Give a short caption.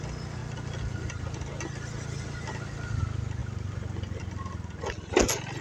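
Small motorcycle engine running steadily at low speed while riding.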